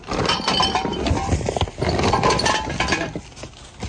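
Groceries and shopping bags being lifted out of a wire shopping trolley and loaded into a car boot: bags rustling, with irregular clattering and clinking of items being set down. It dies down shortly before the end.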